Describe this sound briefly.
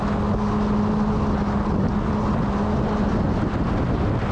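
Motorcycle riding at a steady speed: steady wind rush over the microphone, with the engine's low hum showing through now and then.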